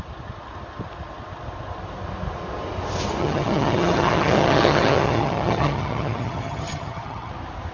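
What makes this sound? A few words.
train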